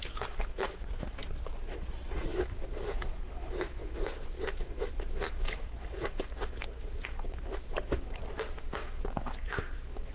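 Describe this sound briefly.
A person biting and chewing frozen matcha ice, a continuous run of crisp crunches and crackles as the ice breaks between the teeth.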